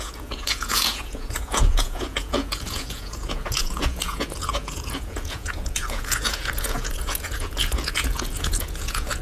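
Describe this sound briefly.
Close-miked mukbang eating sounds: chewing of rice and chicken, with wet squelches and clicks as fingers work the khichuri and gravy.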